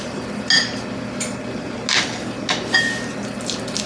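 A utensil clinking and scraping against a glass mixing bowl while stirring thick egg-yolk filling. There are a few sharp clinks with a short glassy ring: one under a second in, the loudest just after two seconds, and two more close together about a second later, with soft ticks between.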